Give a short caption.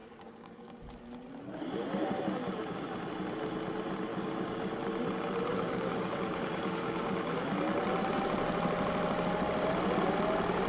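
A motor running loudly.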